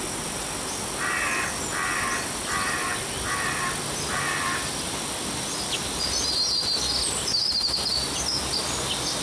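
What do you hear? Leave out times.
Budgerigars give a few short, scattered chirps over a steady high hiss.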